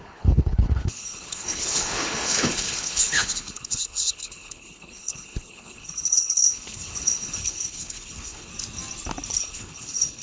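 A cat's short hacking cough, then soft scraping and rustling as a cat paws and digs at a wall of packed snow.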